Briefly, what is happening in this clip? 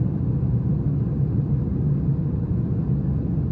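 Airbus A380 cabin noise at cruise, heard from a window seat over the wing: a steady, even drone of engines and airflow, heavy in the low end and unchanging.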